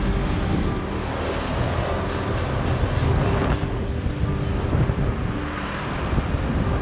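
Small motorcycle engine running at low speed, with wind rumbling on the action camera's microphone.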